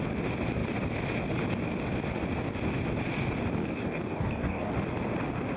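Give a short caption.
Loud, steady wind buffeting the microphone, with waves and water noise beneath it.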